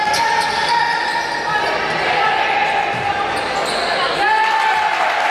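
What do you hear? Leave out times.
A basketball being dribbled on a hardwood court in a large, echoing gym, under a continuous din of several voices calling out at once.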